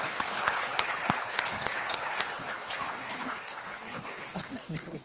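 Audience applauding, dense clapping that thins out and fades away over the last couple of seconds.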